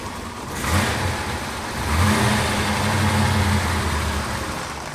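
Twin-turbocharged V8 of a 1957 Chevrolet Bel Air running as the car creeps forward, its note swelling briefly about a second in, then louder and steady from about two to four and a half seconds in. With the exhaust leak repaired it runs quietly.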